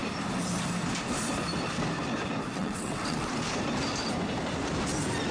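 Cuyahoga Valley Scenic Railroad passenger cars rolling past close by: steady, loud wheel-and-rail noise with clickety-clack over the rail joints.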